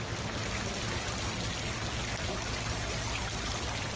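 Steady rain falling on floodwater: an even hiss with scattered faint drop ticks.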